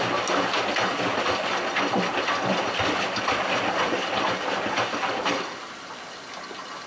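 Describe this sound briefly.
Miele Touchtronic W3033 front-loader's honeycomb drum turning during the delicate wash, with water sloshing and splashing over the sweater and small clicks throughout.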